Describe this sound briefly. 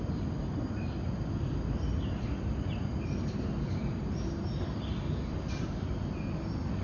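Walk-through aviary ambience: a steady high-pitched insect-like hum over a low rumble, with many short bird chirps scattered throughout.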